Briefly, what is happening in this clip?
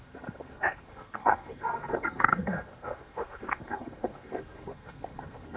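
Puppies play-fighting with a large adult dog, with many short, irregular yips and whimpers.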